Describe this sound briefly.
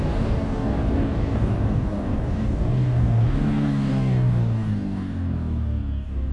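Triumph Tiger 850 Sport's three-cylinder engine under way, revving up and dropping back through the gears again and again, with a few quick up-and-down swoops and stretches of steady low-rev running in between.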